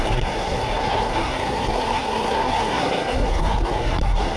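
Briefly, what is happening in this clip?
Airbus EC135 T2+ helicopter with twin Turboméca Arrius 2B2 turboshafts lifting off and climbing overhead, its turbines and rotor running steadily and loud, with a thin high whine throughout.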